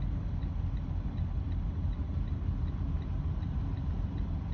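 Semi truck's diesel engine and drivetrain rumbling steadily in the cab while crawling along at low speed on a snow-packed road with tire chains on. A light, even ticking runs through it about three times a second.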